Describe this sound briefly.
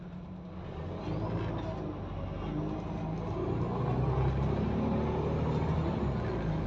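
Scania N94UD OmniDekka double-decker bus's nine-litre five-cylinder diesel engine being driven hard, heard from the upper deck.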